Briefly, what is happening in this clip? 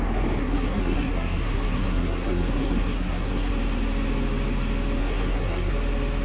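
Mobile crane's diesel engine running steadily while it holds a steel silo section on the hook, a low drone.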